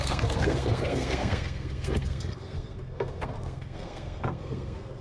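Low steady rumble of a fishing boat, which drops away about two and a half seconds in, with scattered clicks and small splashes over it.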